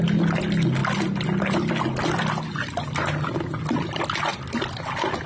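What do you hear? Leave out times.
Soapy water in a basin splashing and trickling as a hand swishes and scrubs a small plastic toy vehicle in it, with irregular small splashes and drips throughout.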